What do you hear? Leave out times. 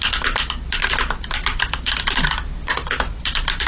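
Typing on a Glorious GMMK Pro mechanical keyboard with lubed Glorious Panda tactile switches: a steady stream of keystroke clacks, with a few short pauses.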